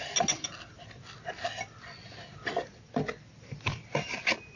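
Cardboard box flaps being folded shut over packed drinking glasses: faint rustling of the cardboard with a few light taps.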